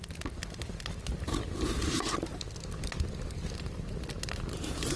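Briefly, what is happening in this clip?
Kitchen knife cutting a broccoli stem on a wooden cutting board: about six sharp clicks of the blade meeting the board, mixed with crisp crunching as pieces of the stem are cut and pulled away.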